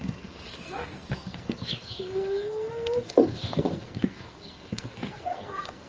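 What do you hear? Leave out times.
Belgian Malinois puppies playing with a Sheltie: scattered knocks and taps of paws on wooden play boxes.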